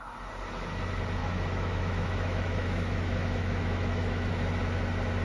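Diesel locomotive engine running at a standstill, a steady low drone that grows louder about half a second in and then holds.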